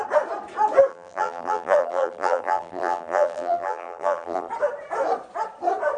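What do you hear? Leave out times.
Many kennelled dogs barking continuously, their barks overlapping with no break.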